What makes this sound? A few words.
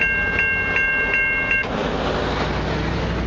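crossing bell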